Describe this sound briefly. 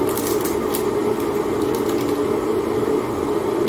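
A small paper food packet being torn open and handled, making scattered sharp crinkling clicks, over a steady low hum.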